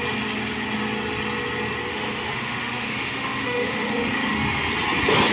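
Volvo crawler excavator's diesel engine and hydraulics working steadily as it digs and raises a loaded bucket of soil, a constant drone with a humming tone, briefly louder about five seconds in.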